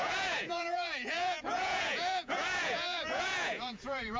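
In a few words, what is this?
crowd chant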